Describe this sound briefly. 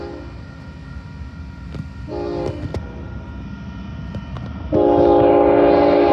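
Freight train locomotive horn sounding several blasts.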